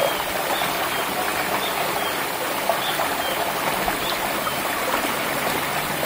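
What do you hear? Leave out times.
Small rocky creek running steadily, water trickling and splashing between boulders into a pool.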